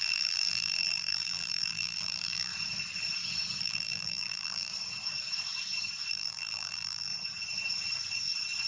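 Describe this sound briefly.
Steady, unbroken high-pitched insect buzz with a ringing edge, typical of tropical forest insects, over a low background rumble.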